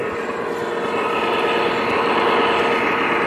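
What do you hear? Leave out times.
Sound module of a large-scale (LGB garden-railway) model diesel locomotive playing a steady diesel engine drone, slowly growing louder as the locomotive comes past.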